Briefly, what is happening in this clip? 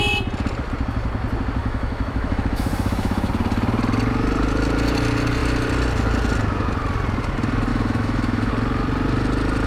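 Honda CRF300 Rally's freshly rebuilt single-cylinder engine running under way, its pitch rising and falling as it accelerates and eases off.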